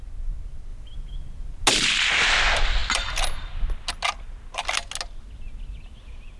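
A single shot from a suppressed 6.5 Creedmoor bolt-action rifle about two seconds in, with a long echoing tail. It is followed by a run of sharp metallic clicks and clacks as the bolt is worked to chamber the next round.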